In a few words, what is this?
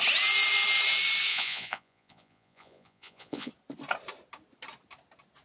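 electric screwdriver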